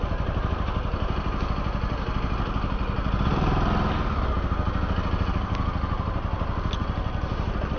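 Small motorcycle engine running steadily at low speed, growing briefly louder about three and a half seconds in.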